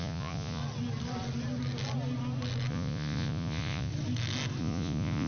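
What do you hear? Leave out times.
Engines of several autocross race cars running and revving as they lap a dirt track, a mix of steady drone and rising and falling revs, with voices among the spectators.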